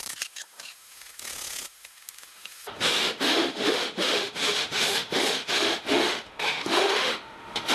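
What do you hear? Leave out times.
Edge of a small wooden board scraped back and forth on a concrete floor, rubbing the rough cut edges smooth.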